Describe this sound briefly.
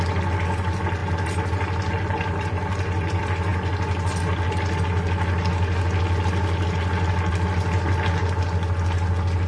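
Sayur lodeh, vegetables in coconut milk, simmering and bubbling in a wok while a spatula stirs it, with occasional light clicks of the spatula against the pan. A steady low hum runs underneath.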